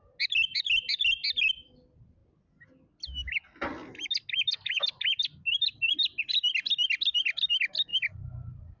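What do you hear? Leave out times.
Sooty-headed bulbul (kutilang) singing loudly.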